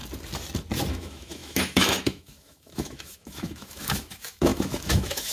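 Cardboard shipping box being opened by hand: flaps pulled back and handled with irregular rustling, scraping and light knocks, loudest about one and a half seconds in.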